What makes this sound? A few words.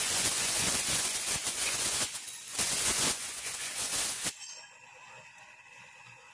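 hiss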